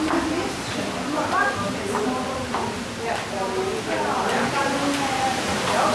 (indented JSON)
{
  "title": "Lisbon, Rua das Flores de Santa Cruz, Castelo - dinner",
  "date": "2013-09-26 14:25:00",
  "description": "recorded in a narrow street. sounds of residents having dinner, watching tv and talking coming from the open windows. a couple of tourists walks by.",
  "latitude": "38.71",
  "longitude": "-9.13",
  "altitude": "94",
  "timezone": "Europe/Lisbon"
}